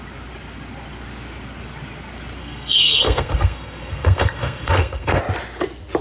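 Low steady hiss with a faint, high, evenly pulsed chirping. About three seconds in, a run of irregular sharp clicks and knocks begins and goes on for about three seconds.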